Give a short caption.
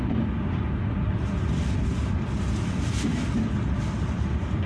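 Running noise of a Senboku Rapid Railway 7020 series electric train, heard inside the driver's cab: a steady low rumble of wheels on track.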